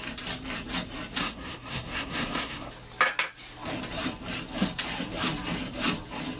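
Hacksaw cutting through a PVC pipe: quick back-and-forth scraping strokes, about three a second, with a short pause about halfway through before the sawing resumes.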